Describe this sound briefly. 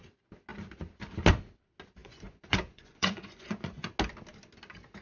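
Irregular clicks, knocks and rustling from hand work inside an opened VCR: wiring harness connectors being unplugged and cables pulled loose, with plastic and metal parts of the chassis bumped and shifted.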